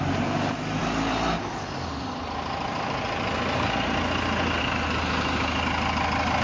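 A 4BT Cummins turbo-diesel engine in a Ford pickup running as the truck drives up, getting gradually louder as it approaches. A thin high steady whine joins it from about three and a half seconds in.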